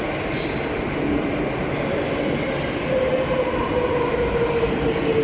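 Madrid Metro series 8400 electric train pulling into an underground station: a steady rumble of the train on the track. About halfway through, a tone comes in and slowly falls in pitch as the train slows, and the sound grows a little louder.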